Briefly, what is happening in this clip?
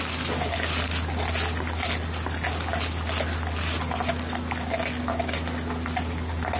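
Rottweiler chewing a raw pork bone: irregular clicks and cracks of teeth on bone.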